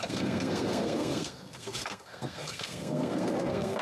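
Sliding side door of a Citroën Jumper van rolling along its track, a rumble of about a second and a half that stops abruptly; a second, similar stretch of rumbling noise follows in the latter half.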